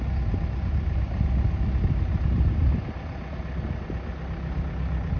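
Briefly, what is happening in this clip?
Skid steer loader's engine running, its level swelling and dipping as the machine is driven and the loader arms work the bucket.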